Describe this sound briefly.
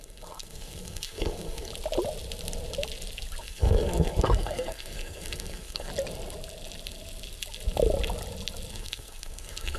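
Water gurgling and sloshing.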